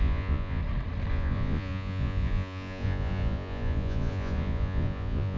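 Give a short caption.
Wind buffeting the microphone over the rumble of a mountain bike's tyres rolling along a dirt track, with a few faint clicks and rattles from the bike.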